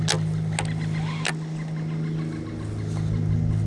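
Three sharp clicks within the first second and a half as a baitcasting reel is handled for a cast, over a steady low hum.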